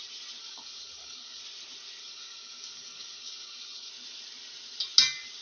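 Potatoes, tomatoes and spices sizzling gently in oil in a metal pot, a steady soft hiss. About four and a half seconds in, a spoon clinks sharply against the pot once.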